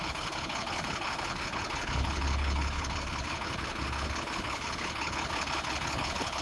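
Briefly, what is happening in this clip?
Diesel engine of a 2008 International 7500 WorkStar dump truck running steadily, growing gradually louder, with a few short clunks.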